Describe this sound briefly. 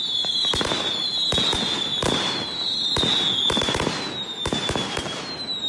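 Aerial fireworks display.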